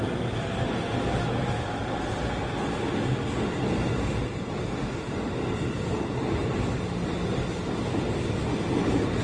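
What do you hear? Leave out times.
E257 series electric train pulling out of the platform and gathering speed. Its motors give a whine that climbs in pitch, under growing wheel-on-rail running noise. The noise is loudest as the cars pass.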